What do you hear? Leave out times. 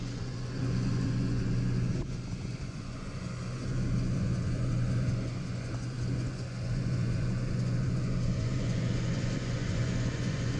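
A pickup truck's engine idling steadily, an even low hum heard from inside the cab.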